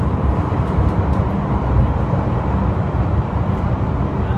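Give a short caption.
Inside a Metro Cammell M-Train electric multiple unit on the MTR running underground: a steady rumble of wheels and car body, with a faint whine that eases off.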